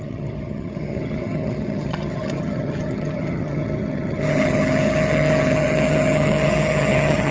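A motor engine running steadily with a droning hum, stepping up in loudness about four seconds in.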